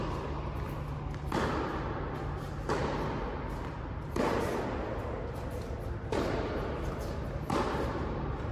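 Tennis rally on an indoor court: a racquet hits the ball loudly up close three times, about three seconds apart. Fainter pops from the far end of the court fall between the close hits, each one ringing in the large hall over a steady low hum. The sound cuts off suddenly near the end.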